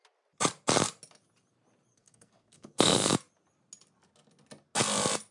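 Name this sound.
air ratchet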